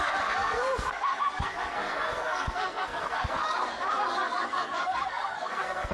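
Several people laughing together in a dense, continuous stretch that starts and stops abruptly, with a few low thumps in between.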